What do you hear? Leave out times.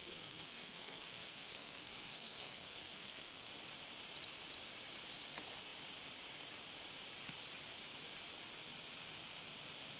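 Steady, high-pitched chorus of insects.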